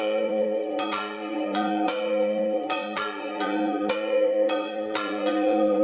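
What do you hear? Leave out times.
Two small church bells, cast by the Marinelli foundry of Agnone, swinging full circle in a distesa peal. Their clanging strokes come fast and overlap over a continuous ringing hum. One of them.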